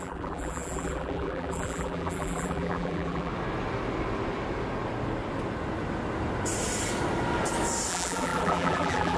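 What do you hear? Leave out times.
A Class 66 diesel freight locomotive passing with a train of coal hopper wagons.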